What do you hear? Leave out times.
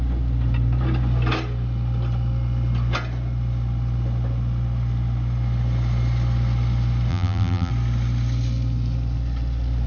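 SANY SY55C mini excavator's diesel engine running steadily under working load while digging wet mud, with several sharp metallic knocks from the bucket and arm linkage spread through.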